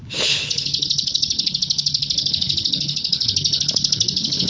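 Plain prinia (ciblek sawah) singing its rapid 'nembak' trill, a long, dry, even run of well over a dozen high notes a second. The trill picks up again under a second in and runs on without a break.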